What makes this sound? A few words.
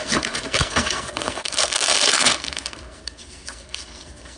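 plastic bag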